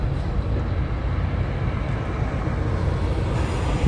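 Scania R420 truck's six-cylinder diesel engine idling with a steady low rumble, and a single short knock about four seconds in.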